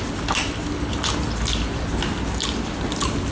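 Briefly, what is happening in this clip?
A person biting and chewing meat off a large chicken leg.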